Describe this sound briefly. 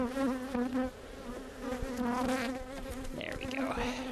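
Honey bees buzzing around an open hive: a steady hum whose pitch wavers as bees fly close past, with a few short knocks mixed in.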